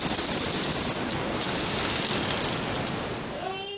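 LEGO Technic pull-back motor of the 42026 Black Champion Racer being wound: its ratchet clicks about ten times a second as the car is drawn back. After a single louder click there is a short whir of the motor running down, and the sound fades out at the end.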